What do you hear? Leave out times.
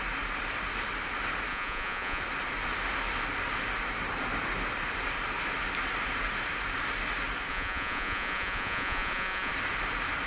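Steady wind rush over the camera microphone on a moving Honda CBF500 motorcycle, with its 500 cc parallel-twin engine and tyre noise running low underneath. The level stays even throughout, with no gear changes or revving standing out.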